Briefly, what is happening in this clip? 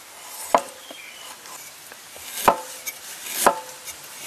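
Cleaver chopping and slicing on a wooden board.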